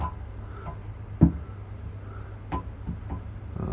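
A few light knocks and clicks from hands working a plumbing fitting overhead, the loudest about one and a half seconds in, over a steady low hum.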